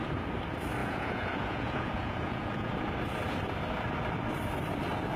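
Volvo truck's diesel engine running steadily as a continuous noisy rumble, the truck stuck on a ship's loading ramp door.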